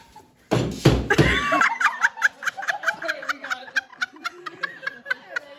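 A group of people laughing in quick, repeated bursts, after a loud burst of noise about a second in.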